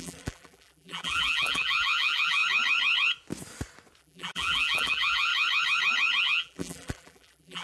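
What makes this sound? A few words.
doorbell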